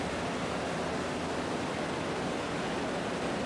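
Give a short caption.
Steady, even background noise of a busy airport terminal: a wash of crowd hubbub and hall noise with faint voices mixed in.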